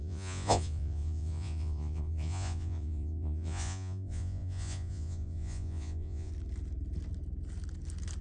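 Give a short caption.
Flare nut on a copper LP gas line being threaded by hand onto an old steel gas pipe fitting: light metal scrapes and scattered small clicks.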